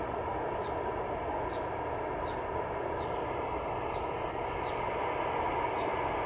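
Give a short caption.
Panasonic RF-B300 shortwave receiver playing the RWM Moscow time signal in lower sideband.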